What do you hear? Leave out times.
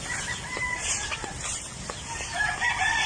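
Backyard chickens calling and clucking, with a rooster crowing.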